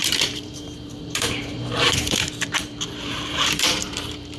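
A small homemade fingerboard clicking and clacking against a laptop lid as finger tricks are tried, in four quick clusters of sharp taps about a second apart.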